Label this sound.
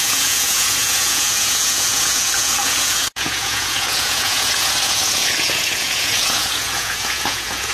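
frying fish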